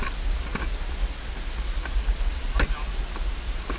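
Light clicks and knocks of fishing gear and a landing net being handled on a plastic kayak, about six scattered through, the sharpest nearly three seconds in, over a steady low rumble.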